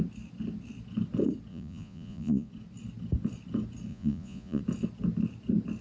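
Pregnant Balinese cat in first-stage labour breathing heavily in short rhythmic puffs, about two a second, a sign of her contractions.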